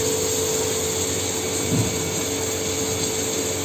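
A steady machine hum with one held tone over a faint even hiss, and a soft bump about two seconds in.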